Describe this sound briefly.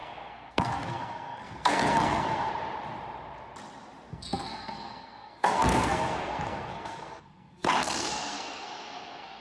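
Racquetball shots on an enclosed court.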